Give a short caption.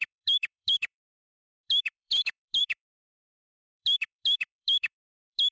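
Male ashy tailorbird singing.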